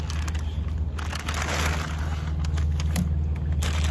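Plastic bag of raw chicken bait crinkling and rustling as it is handled, over a steady low rumble, with a single sharp click about three seconds in.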